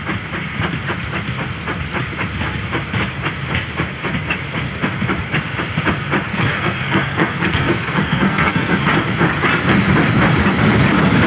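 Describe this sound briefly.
Caledonian Railway 0-6-0 steam locomotive No.828 working a train, its exhaust chuffing in an even rhythm that grows steadily louder as it draws near.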